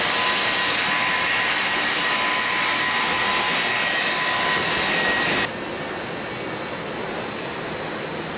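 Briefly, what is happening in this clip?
Electric trains moving through a railway station: an electric locomotive gives a steady whine over wheel-on-rail noise.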